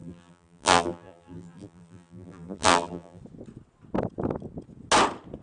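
.45 ACP pistol firing three shots about two seconds apart, each a sharp, loud report. A duller, weaker bang comes between the second and third.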